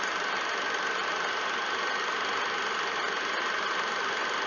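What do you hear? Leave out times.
Film projector running: a steady mechanical whirr and clatter with a thin, constant high whine.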